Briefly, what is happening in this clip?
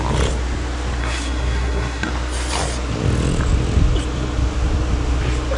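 French bulldog growling as it tussles with a person under a comforter, over the rustle of bedding.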